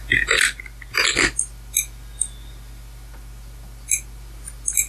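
Scattered clicks of a computer mouse and keyboard: a few in quick succession in the first second and a half, then single faint clicks spaced out.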